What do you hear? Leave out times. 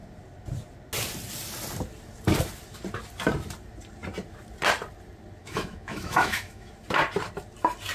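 Pieces of split firewood knocking and clattering together as they are gathered by hand from a woodpile, in irregular sharp wooden knocks.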